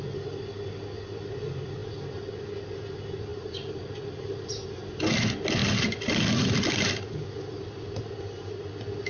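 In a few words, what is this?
sewing machine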